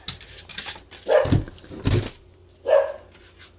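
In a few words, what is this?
dog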